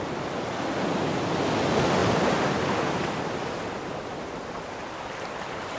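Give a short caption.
Ocean surf: a rushing wash of noise swells and recedes in two slow waves.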